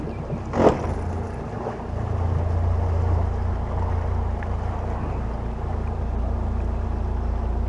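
Outboard motor running at low speed, backing the boat away, with a steady low hum that grows a little louder about one and a half seconds in. A single sharp knock about half a second in.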